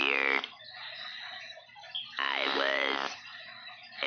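A woman's voice in drawn-out, wordless phrases about a second long, with the pitch sliding up and down and a pause between them; it sounds like singing or emotional vocalising rather than talk.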